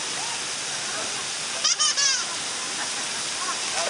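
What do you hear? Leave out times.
Steady rush of churning water along a river-rapids raft ride.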